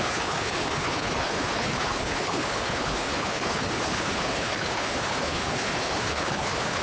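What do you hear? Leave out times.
Steady rushing of river water flowing over rocks.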